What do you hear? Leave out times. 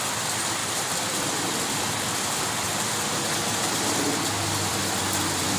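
Small garden-pond waterfall splashing steadily, a continuous rush of falling water.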